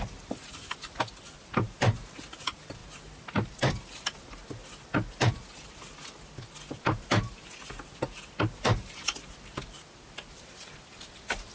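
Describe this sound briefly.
Mallet striking a steel pricking iron through leather into a plastic cutting board to punch stitching holes.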